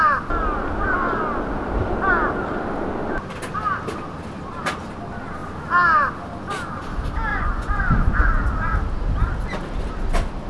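Birds calling outdoors: clusters of short, repeated calls every second or two, over a low rumble that comes and goes.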